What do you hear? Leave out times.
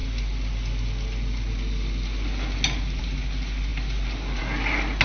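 Chicken drumsticks sizzling in their rendered fat on an oven baking tray, a steady hiss over a low hum.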